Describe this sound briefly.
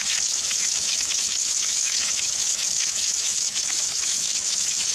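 Rain falling steadily: an even, unbroken hiss of water with a fine patter of drops.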